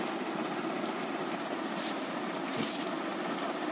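Steady background noise, with a few brief rustles of a saree's fabric being unfolded and shaken out.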